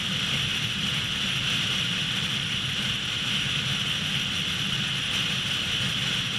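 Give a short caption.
Steady wind rush and tyre roar of a car cruising at highway speed, with an even hiss that neither rises nor falls.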